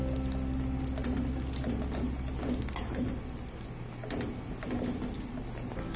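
A spoon stirring thick okra tamarind gravy in a steel kadai, with irregular clicks and scrapes against the pan as the coconut paste is mixed in. A steady low hum fades out over the first few seconds.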